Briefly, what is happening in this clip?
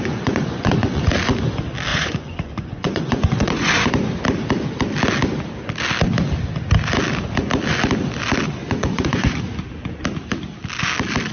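Aerial firework shells bursting.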